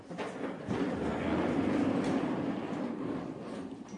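Plastic chairs scraping and shuffling on a tiled floor as a roomful of people stand up together, a dense rumbling clatter that swells about a second in and fades near the end.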